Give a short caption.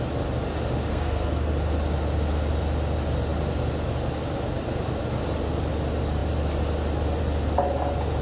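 Drilling rig machinery running with a steady low drone.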